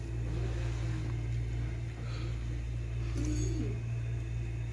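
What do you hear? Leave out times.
Steady low machine hum.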